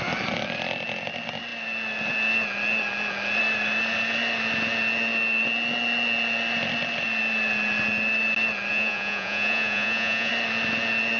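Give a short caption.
Electric hand mixer running steadily, its twin beaters churning cream cheese and egg for a cheesecake mixture: a constant motor hum with a high whine.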